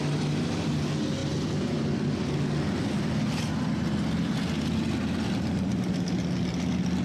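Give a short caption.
A field of stock V8 dirt-track race cars circling together at pace speed under caution, a steady, loud engine drone.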